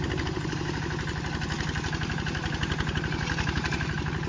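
Tractor diesel engine running steadily with an even, fast firing pulse as it pulls a three-disc plough through the soil.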